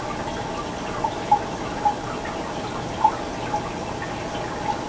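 Aquarium water sounds: a steady hiss with a handful of small bubbling plips scattered through it.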